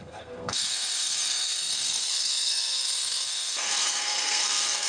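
A power tool's stone-cutting disc spinning and cutting a furrow into a granite millstone. The sound cuts in abruptly under a second in and grows harsher about four seconds in as the disc bites into the stone.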